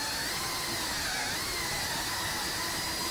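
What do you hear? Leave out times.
FPV drone's motors and propellers whining in flight, the pitch wavering up and down with the throttle.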